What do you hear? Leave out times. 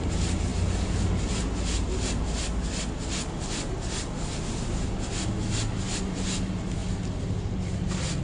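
A plastic colander of winged termites being shaken to sift off their loose wings.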